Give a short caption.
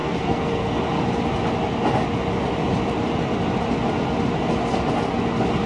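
Keihan electric train running along the track, heard from inside the front cab: a steady rumble of wheels on rail with a steady hum and occasional faint clicks.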